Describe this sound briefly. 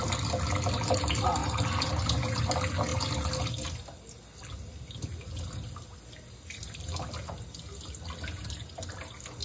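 Kitchen faucet running a thin stream into a stainless steel sink and over a wet puppy's fur, with splashing and dripping.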